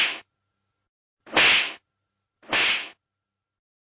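Three short, sharp hissing bursts, each under half a second, with silence between: the second comes about a second and a half after the first and the third about a second later.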